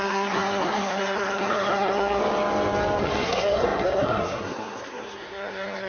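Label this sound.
race car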